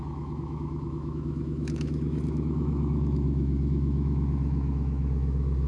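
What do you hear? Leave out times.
Dodge Challenger R/T's 5.7-litre Hemi V8 idling through new quad exhaust tips just after a warm remote start.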